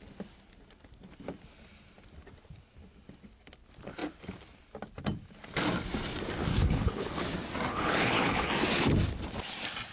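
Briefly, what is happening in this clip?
Wrenches and steel hitch parts clinking and rattling while a bolt is tightened on a sled's tow bar.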